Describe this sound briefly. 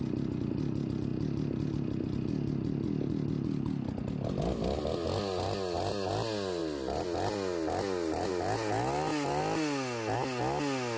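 Two-stroke chainsaw with a 36-inch bar and full-chisel chain, revved up and down several times.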